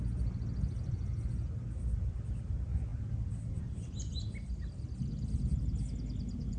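Wind rumbling on the microphone, with a small bird singing two fast trills of rapidly repeated high notes, the second and louder one starting a little past the middle with a few chirps.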